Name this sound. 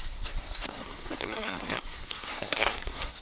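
gear handling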